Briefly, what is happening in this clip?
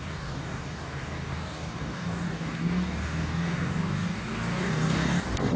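Street traffic: the steady hum of a car engine passing.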